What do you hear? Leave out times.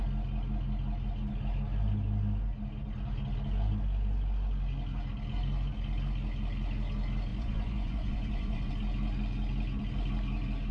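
Car engines idling and cars moving slowly through the lot, a steady low hum, with people talking in the background.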